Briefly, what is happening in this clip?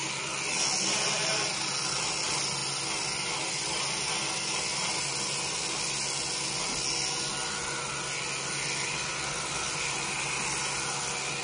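Electric sheep-shearing handpiece, driven by a hanging drive cable, running steadily as it shears through a sheep's fleece.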